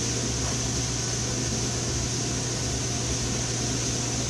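Steady drone of running commercial kitchen equipment and ventilation, a constant low hum under a high hiss, unchanging throughout.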